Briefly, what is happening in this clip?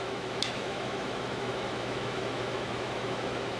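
Hedgehog mushrooms simmering in water and butter in a cast-iron skillet, stirred with a wooden spatula that scrapes and taps the pan a few times, over a steady low hum.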